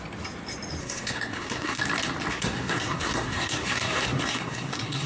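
Sewing machine stitching a patch onto quilted fabric: a rapid, even run of needle-and-mechanism clicks that starts about half a second in and stops just before the end.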